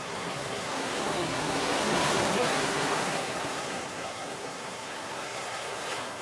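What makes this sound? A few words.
ocean waves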